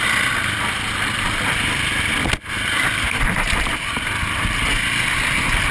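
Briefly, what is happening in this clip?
KTM dirt bike's engine running steadily while the bike is ridden along a dirt trail.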